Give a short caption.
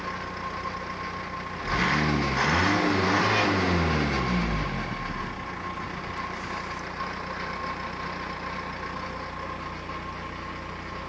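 Seat Toledo's 1.9 TDI (AFN, 110 hp) four-cylinder turbodiesel idling steadily, heard from inside the cabin.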